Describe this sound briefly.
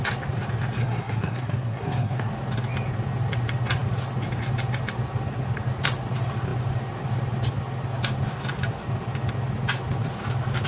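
Irregular light clicks and scratching over a steady low hum.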